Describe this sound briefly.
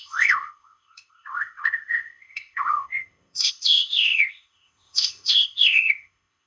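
White-rumped shama (murai batu) singing: a string of varied phrases of clear held whistles and quick warbling notes, separated by short pauses.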